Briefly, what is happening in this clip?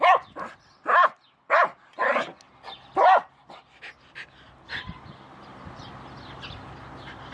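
Jack Russell terrier barking.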